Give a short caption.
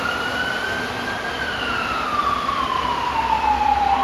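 Emergency vehicle siren in a slow wail.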